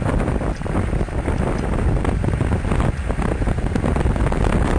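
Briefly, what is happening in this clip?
Land Rover 4x4 driving over a wooden plank bridge: a steady low rumble from the engine and tyres, with scattered knocks and rattles as it rolls over the boards. Wind buffets the microphone throughout.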